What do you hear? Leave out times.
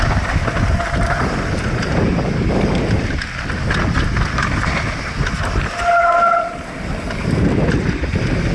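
Wind buffeting the microphone over the rumble and rattle of a mountain bike riding down a rough trail.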